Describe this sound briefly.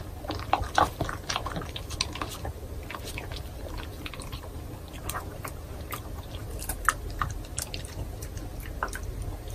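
A Shiba Inu chewing and crunching broccoli florets with quiet, irregular crunches and small clicks of its teeth, and a few sharper crunches.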